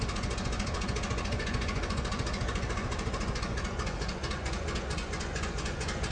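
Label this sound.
diesel locomotive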